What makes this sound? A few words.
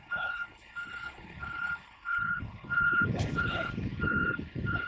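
backhoe loader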